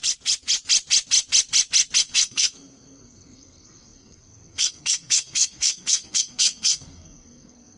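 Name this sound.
bulbul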